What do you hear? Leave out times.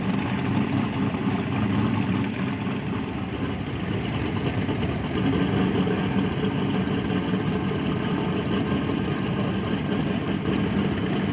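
Drag race car engines idling steadily.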